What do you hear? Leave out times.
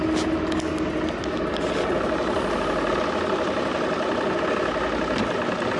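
Mercury OptiMax two-stroke outboard motor idling steadily just after being started.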